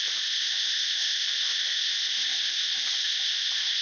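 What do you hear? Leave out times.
Steady chorus of insects, an unbroken high-pitched buzz.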